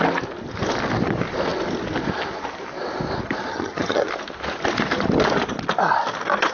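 Mountain bike rolling down a rocky trail: tyres crunching over dirt and stone while the bike rattles and knocks. Between about four and a half and six and a half seconds in come the loudest sharp impacts, as the bike and rider go down on rock that the rider calls slick.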